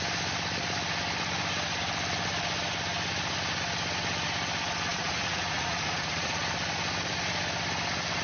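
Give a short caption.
Dompeng (Dongfeng-type) single-cylinder diesel engine running steadily, driving a homemade table circular saw that rips long timber planks.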